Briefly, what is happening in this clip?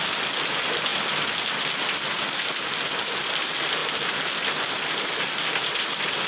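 Heavy rain falling steadily on a puddled road, a dense, even hiss.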